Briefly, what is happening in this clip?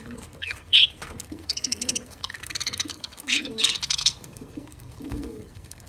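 A flock of budgerigars chattering and chirping while feeding.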